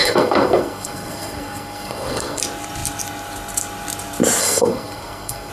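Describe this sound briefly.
Small model parts handled and pressed together by hand, giving light clicks, taps and rustles.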